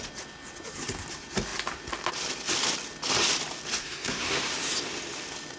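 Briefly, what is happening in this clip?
A cardboard shipping box being handled and hands rummaging through loose foam packing peanuts.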